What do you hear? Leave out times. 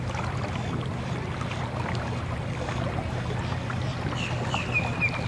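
Yamaha SHO four-stroke outboard idling as a bass boat comes in slowly: a steady low hum with water churning at the stern, growing louder as the boat nears.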